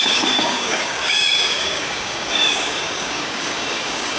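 Three short high-pitched animal calls, near the start, at about a second and a half and at two and a half seconds, with a few brief knocks near the start, over a steady forest background hiss.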